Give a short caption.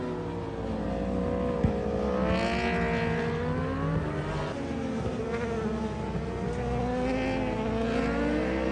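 Racing superbikes passing one after another through a run of bends, several engines overlapping. Their pitch rises and falls repeatedly as the riders accelerate and ease off.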